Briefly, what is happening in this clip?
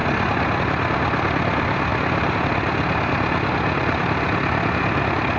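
Small core drilling rig running steadily as it drills with a wing bit, its engine and drive giving an even, unchanging mechanical noise.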